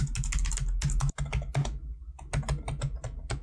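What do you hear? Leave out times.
Continuous typing on a TypeMatrix 2030 keyboard's scissor switches.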